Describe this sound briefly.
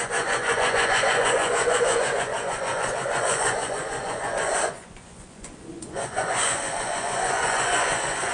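Upright garment steamer hissing as its steam head is worked over hanging clothes.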